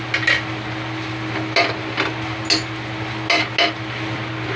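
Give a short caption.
Metal spatula scraping and clinking against an aluminium wok as minced garlic is stirred and sautéed in a little oil, with a light sizzle underneath.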